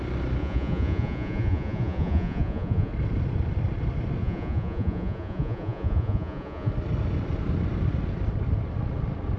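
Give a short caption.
Hero XPulse 200 4V's single-cylinder engine running while the bike is ridden, its note rising and falling a few times with the throttle. Heavy wind buffets the microphone.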